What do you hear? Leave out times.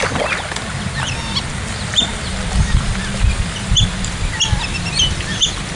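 Netted whistling ducks giving many short, high whistling calls, with a couple of brief bursts of wing flapping.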